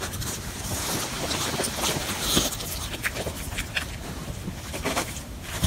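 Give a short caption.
Cavalier King Charles Spaniel puppy chewing a chunk of raw fruit: faint, irregular crunches and clicks of its teeth, a few louder bites among them.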